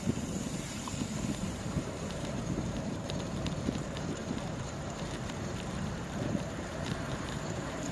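Steady wind noise buffeting the microphone of a camera carried on a moving bicycle, an even rushing noise strongest in the low end, with no clear tone.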